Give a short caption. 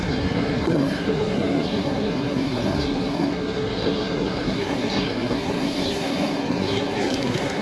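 Water sloshing and lapping beside a dock, a steady watery hiss.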